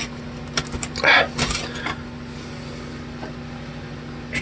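Straight lengths of guitar fret wire are set down on a countertop with a brief light metallic clatter. A soft handling knock follows about a second in, then short rustling near the end. A faint steady hum runs underneath.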